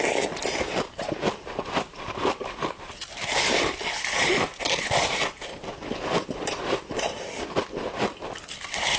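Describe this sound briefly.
Biting and chewing chunks of humidifier frost close to a clip-on microphone: near-continuous crisp crunching made of many small crackles and sharp snaps.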